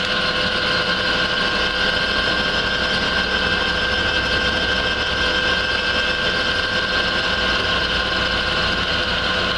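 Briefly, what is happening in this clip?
A milling machine's end mill cuts steadily through a workpiece clamped in the vise as the table feeds. The cutting sound is continuous and even, with several held tones over the machine's motor hum.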